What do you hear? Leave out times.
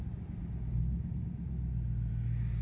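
Low engine and exhaust rumble of a 1962 Dodge Custom 880 cruising in traffic, heard from inside a following car. It swells and eases several times as the car speeds up and backs off.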